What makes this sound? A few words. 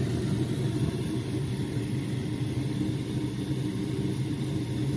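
furnace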